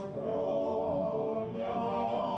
Kuželov, wind mill, hornacke slavnosti
traditional folklor feast at Kuzelov, happening every july. local people from several villages around singing and dancing.
24 July 2011, 19:56